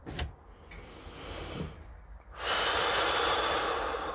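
A man breathes in and lets out one long, heavy sigh about two and a half seconds in, loud and close, fading away over a second or two. A short knock comes near the start.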